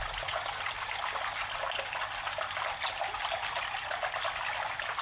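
Water trickling steadily along a shallow channel, a small artificial stream, with many tiny splashes.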